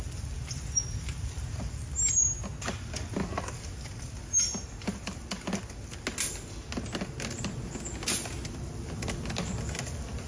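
Scattered knocks, creaks and rustles as a rolled-up vinyl inflatable is shifted on a four-wheeled garden cart, with one sharper knock about four and a half seconds in, over a steady low rumble.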